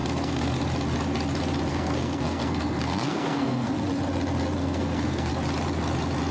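Tractor's V8 engine running loud and steady, with a brief rev about three seconds in. It is running cleanly after a carburetor repair, a needle and seat that had dried out and was dumping too much fuel.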